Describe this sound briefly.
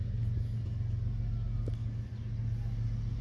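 Canadian National diesel locomotive approaching at the head of a train, its low engine rumble growing steadily louder as it draws near.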